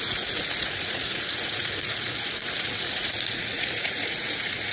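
Grease sizzling on a hot griddle: a steady frying hiss with many small crackling pops.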